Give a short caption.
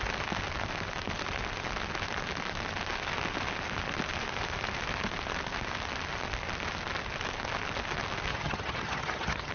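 Wet snow falling: a steady soft hiss with many small, scattered ticks of flakes and drops landing.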